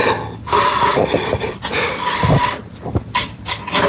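Puppy's paws and claws tapping and scraping on a glass bathroom scale: a sharp click at the very start, then scattered faint clicks and taps.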